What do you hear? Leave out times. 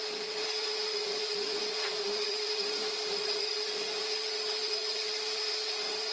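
Numatic George GVE 370-2 wet-and-dry vacuum running steadily with a constant motor whine. Its wet pickup nozzle is sucking spilled water up out of a carpet, with a few brief sharper noises in the latter half.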